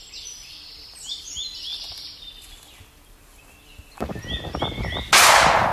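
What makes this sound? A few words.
gunshot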